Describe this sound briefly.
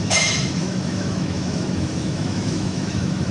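Steady low droning hum of gym machinery.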